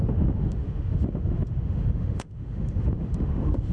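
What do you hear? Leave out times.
Lamborghini Gallardo's V10 engine accelerating past.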